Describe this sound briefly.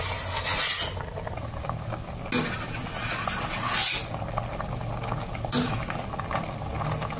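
Metal spoon skimming foam from boiling split peas in a stainless steel pot.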